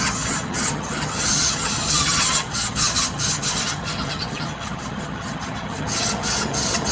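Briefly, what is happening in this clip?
Northern flicker nestlings begging from inside the tree-cavity nest, a raspy hissing buzz pulsing rapidly, while being fed by a parent.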